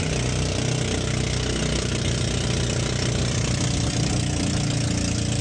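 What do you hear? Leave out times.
Outrigger boat's engine running steadily under way.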